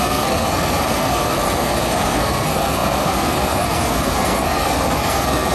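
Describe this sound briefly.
Forest stream flowing, a steady rush of water with no breaks.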